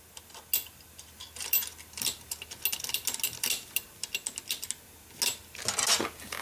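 Irregular run of small metallic clicks and taps as the nuts are spun by hand onto the end of a Harley 65-amp 12-volt generator, starting about half a second in, with a brief rustle of handling near the end.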